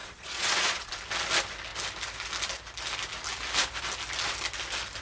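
Plastic sacks rustling and crinkling as they are handled and folded, in irregular bursts.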